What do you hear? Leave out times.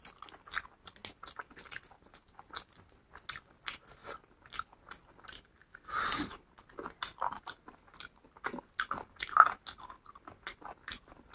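Close-up mouth sounds of a person eating chicken and rice by hand.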